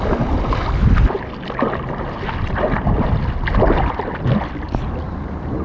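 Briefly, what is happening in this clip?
River water splashing and sloshing close to the microphone, with a few louder splashes along the way.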